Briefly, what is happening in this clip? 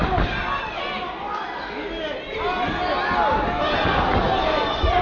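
Fight crowd shouting and cheering, many voices overlapping.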